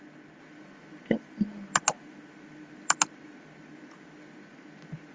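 Computer mouse clicks: two quick double clicks about a second apart, each a press and release, with a couple of softer knocks just before.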